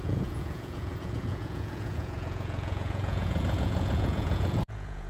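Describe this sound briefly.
Tractor engine running under way, with a dense rattling noise.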